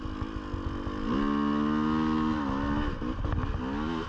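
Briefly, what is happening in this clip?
Dirt bike engine heard close from on board.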